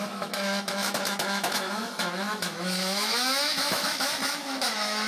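Turbocharged Honda Civic sedan launching off the drag strip start line and accelerating hard. The engine note jumps in loud, crackles with sharp pops for the first couple of seconds, then rises and drops in pitch a few times as it pulls away through the gears.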